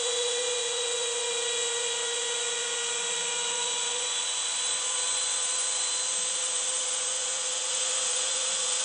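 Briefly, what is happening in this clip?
Router spindle on a homemade wooden CNC machine running at speed while its bit cuts a groove into a laminated drawer panel: a steady high whine over cutting noise.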